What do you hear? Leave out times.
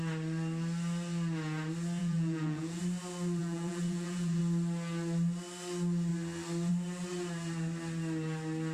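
Cordless orbital sander running steadily as it sands old paint off a wooden chest-of-drawers top, its motor hum dipping in pitch briefly a few times.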